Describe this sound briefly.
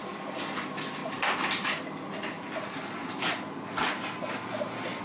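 A faint steady hum with a few short clicks and rustles.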